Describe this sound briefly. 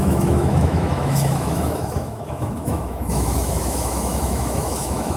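Engine and road noise inside a moving vehicle's cabin: a steady low rumble as it drives.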